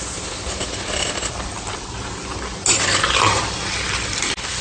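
Metal spoon scraping and clinking against a stainless steel pot while half-cooked rice is spread over fish masala, with a sharp clink about three seconds in.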